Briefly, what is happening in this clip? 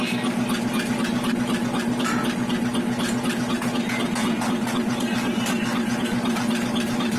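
Steady hum of a small electric motor, even throughout, with a few faint ticks.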